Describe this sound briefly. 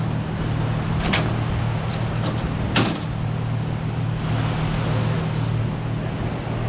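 A vehicle engine idles steadily, a constant low hum, under scattered sharp clicks and knocks as a kinetic recovery rope and soft shackle are handled in a pickup bed.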